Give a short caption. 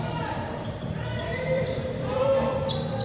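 Live court sound of a professional basketball game in a near-empty arena: the ball bouncing on the hardwood floor, with scattered player shouts over a steady low hum of the hall.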